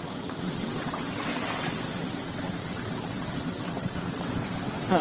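Chorus of insects chirring in the mangroves, a high, rapid, even pulse that never lets up, over a faint steady low hum.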